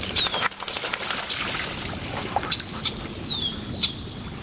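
A bird's high whistled calls, each sliding down in pitch: one near the start, then two in quick succession about three and a half seconds in. Scattered short ticks run over a steady background noise.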